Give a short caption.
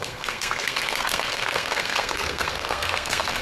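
Applause from a small audience.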